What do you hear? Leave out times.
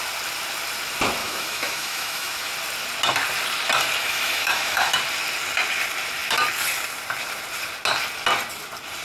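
Diced pork chop pieces sizzling steadily in a hot stainless steel skillet.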